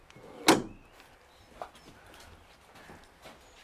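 Roller coaster lap-bar restraint being pushed down and latched: one loud metallic clunk about three-quarters of a second in, followed by a few light clicks.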